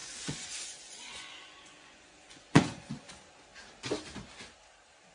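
Cardboard box and a sewing machine in polystyrene packing being handled and set down: a light knock about half a second in, a sharp thud a little under three seconds in with a smaller one just after, then a few more knocks around four seconds.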